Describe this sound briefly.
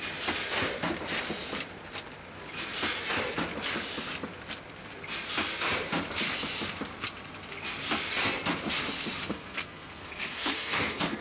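Stand-up zipper-pouch packing machine running.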